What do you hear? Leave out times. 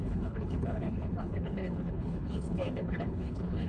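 Steady, loud rumble of a car in motion heard from inside the cabin, road and engine noise, with a person talking over it.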